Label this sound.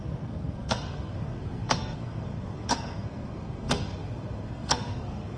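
clock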